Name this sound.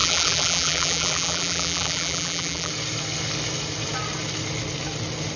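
hot oil sizzle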